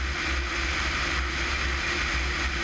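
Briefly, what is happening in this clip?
Small propeller aircraft in level flight: a steady engine and propeller drone under loud wind rush and low rumble on a microphone mounted outside the airframe.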